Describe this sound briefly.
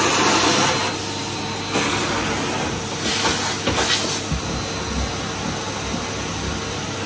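Numatic Henry canister vacuum cleaner running, its metal wand sucking along the carpet. The steady hiss of air keeps surging louder and dropping back as the nozzle is worked over the carpet.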